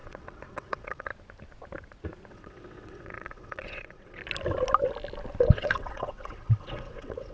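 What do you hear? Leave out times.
Muffled underwater sound picked up by a submerged camera.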